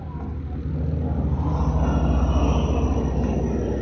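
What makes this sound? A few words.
bird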